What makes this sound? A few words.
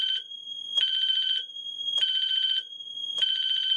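fire alarm horn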